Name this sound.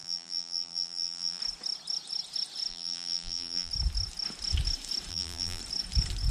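insect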